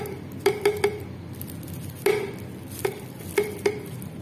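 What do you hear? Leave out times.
Metal ice cream scoop knocking against a glass bowl while soft dragon fruit sorbet is scooped out: about nine short ringing clinks.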